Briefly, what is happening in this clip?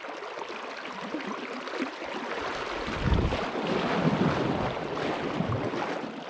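Fast, shallow river riffle rushing and churning close to the microphone.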